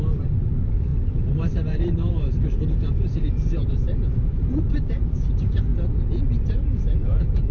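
Steady low road and engine rumble inside a moving car's cabin, with men's voices talking over it at times.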